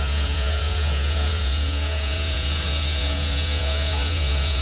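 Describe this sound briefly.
Spindle of a 5-axis CNC router, a 12 kW water-cooled unit, cutting into a granite block under a water coolant spray. It makes a loud, steady whine and grinding with a low hum beneath, unbroken throughout.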